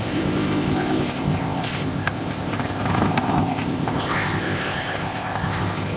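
Steady low engine hum of a motor vehicle running close by, with a few faint clicks.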